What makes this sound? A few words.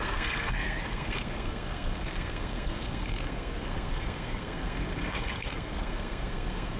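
fish splashing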